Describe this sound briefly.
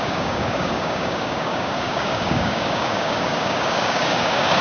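Ocean surf breaking and foam washing over the shore, a continuous rush that swells louder in several surges as waves come in.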